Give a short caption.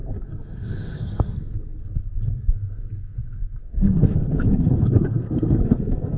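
Scuba diver breathing through an open-circuit regulator, heard at the mask.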